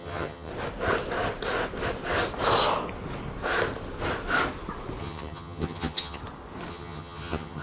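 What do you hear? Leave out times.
A large boxed 3D printer being unpacked: cardboard and packing material scraped, rubbed and rustled in irregular strokes, with a few sharp clicks.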